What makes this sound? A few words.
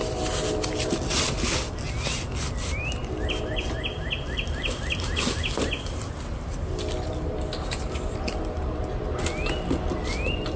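bird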